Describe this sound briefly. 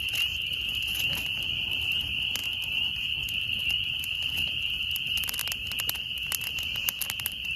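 A dense chorus of spring peepers, their high peeps blending into one continuous shrill ring.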